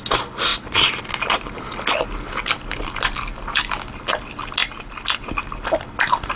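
A person chewing a mouthful of sauced battered fried pork (tangsuyuk): a run of short, irregular crunches and mouth smacks, about one or two a second.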